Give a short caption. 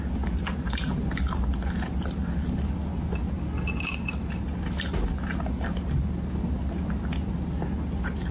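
Close-miked eating of cooked snails: chewing and wet mouth sounds, broken by many scattered sharp clicks.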